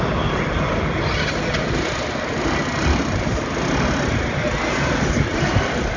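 Steady low rumbling street noise outdoors, with no clear single event standing out.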